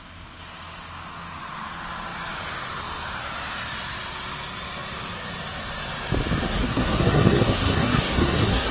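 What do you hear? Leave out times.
New Holland T7.315 tractor's six-cylinder diesel engine running as it drives up the road.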